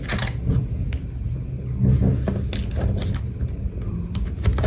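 Irregular light clicks and taps of fingers typing and clicking on a Lenovo Yoga 7i laptop's keyboard and touchpad.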